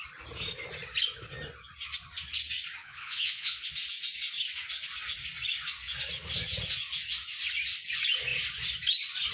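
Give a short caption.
A large flock of budgerigars chattering and chirping nonstop, many birds at once, with occasional low thumps underneath.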